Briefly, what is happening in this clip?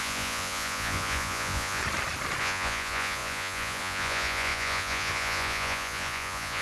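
Yamaha VX1100 personal watercraft's four-stroke engine running steadily at towing speed, mixed with the rush of its jet wake and spray.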